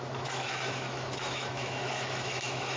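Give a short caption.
Coffee beans roasting in a cast iron skillet, stirred and scraped around with a wooden spoon, with scattered sharp cracks from the beans as they crack in the heat. A fan runs steadily underneath.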